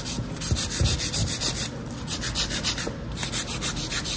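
Hand nail file scraping back and forth across a long acrylic nail to shape the tip, in quick even strokes of about five a second, broken by short pauses about two and three seconds in.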